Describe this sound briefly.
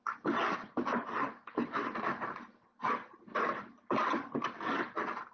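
Close-up eating sounds: chewing, and a fork scraping food from a foam takeout container, heard as a series of short noisy bursts with brief gaps between them.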